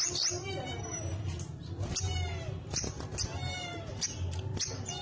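A cat meowing several times in drawn-out, arching calls. Over the first half-second come rapid high chirps from a small caged songbird, a sogok ontong.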